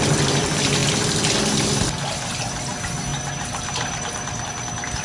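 Water trickling and pouring from the seat joint of a large ball valve clamped in a hydrostatic valve test bench, over a low machine hum that stops about two seconds in.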